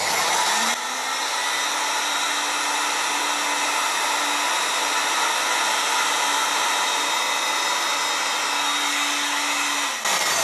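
Handheld hot-air blower switched on about half a second in, running steadily with a faint hum and winding down near the end, heating heat-shrink tubing to fix a rod guide in place.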